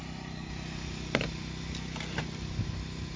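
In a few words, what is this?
cordless drill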